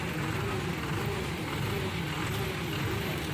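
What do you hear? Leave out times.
Hydra crane's diesel engine running steadily during a lift.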